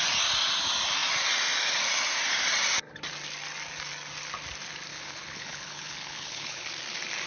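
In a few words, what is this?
pressure washer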